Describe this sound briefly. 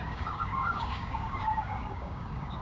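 Waterfowl calling on the lake in short scattered calls.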